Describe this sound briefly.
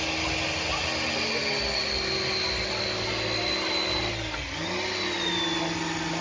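Electric pressure washer running, its motor and pump humming steadily while the water jet sprays onto a motorcycle.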